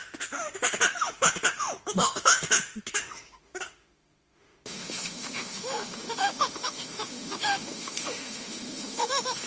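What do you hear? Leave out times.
A baby giggling and laughing in quick bursts.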